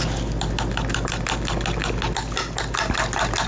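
Fork whisking a wet mixture of beaten egg, barbecue sauce and seasonings in a small bowl, ticking against the bowl in quick, regular clicks, about six a second, that start just under half a second in.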